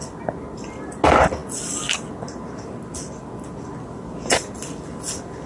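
A loud knock on a plastic high-chair tray about a second in, followed by a few lighter clicks and taps as plastic Play-Doh tubs and dough are handled on it.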